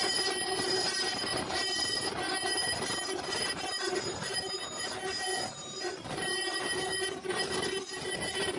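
Fully automatic KF94 mask-making line running: a steady pitched hum with dense, rapid clicking and clattering from its moving mechanisms.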